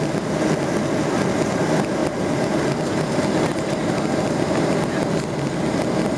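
Steady cabin noise of a Boeing 737-800 on final approach with flaps extended: the CFM56-7B engines and rushing airflow heard from a seat over the wing, with a steady hum underneath.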